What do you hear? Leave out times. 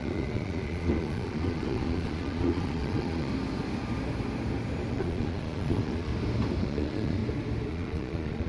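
KRL Commuter JR 203 series electric train rolling slowly past, with a steady running rumble and irregular clacks of its wheels over rail joints and points.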